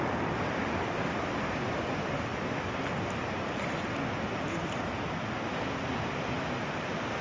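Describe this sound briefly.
Sea surf breaking on a flat sandy beach: a steady, even wash of waves with no single break standing out.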